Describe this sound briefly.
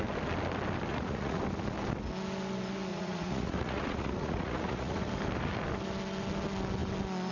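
DJI Phantom 2 quadcopter's motors and propellers humming steadily, picked up by the GoPro riding on it, with wind rushing over the microphone.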